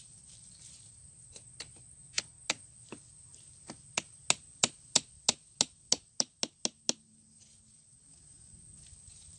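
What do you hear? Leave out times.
Machete knocking a cut bamboo stake into the ground.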